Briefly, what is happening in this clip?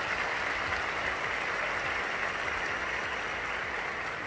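A large audience applauding.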